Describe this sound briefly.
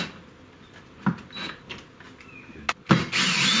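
Cordless drill driving two mounting screws with a nut-driver bit, one after the other.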